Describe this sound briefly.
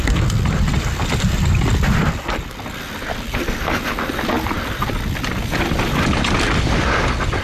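A mountain bike descending a dirt singletrack trail: tyres rumbling over the ground with scattered knocks and rattles, and heavy wind buffeting on the microphone.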